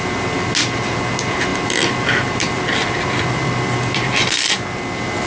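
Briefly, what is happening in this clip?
A few small metallic clicks and clinks as a steel cap screw and hex key are handled against an aluminium mounting block on a bench.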